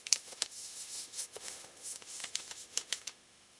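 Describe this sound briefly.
Foil booster pack wrapper being torn open and crinkled by hand as the cards are pulled out: an irregular run of crackles and rustles.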